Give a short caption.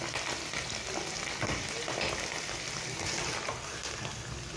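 Cooked spinach and lotus stem sizzling faintly in a hot non-stick pot, with a spoon scraping and tapping against the pan in irregular clicks as the greens are scooped out onto a plate.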